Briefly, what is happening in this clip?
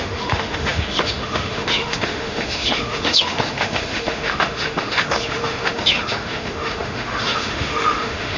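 Fledgling Eurasian tree sparrows giving many short, sharp chirps in quick succession, the calls of young birds begging to be fed.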